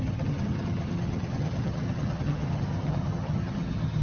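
Ducati 998S Bayliss's 90° V-twin with Termignoni exhaust idling steadily.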